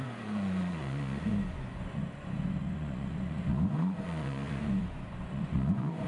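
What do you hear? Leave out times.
Stationary performance-car engines free-revving. After a brief steady idle, a long series of rev blips follows, each rising and falling in pitch.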